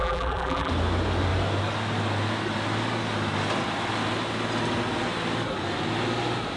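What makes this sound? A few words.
truck engine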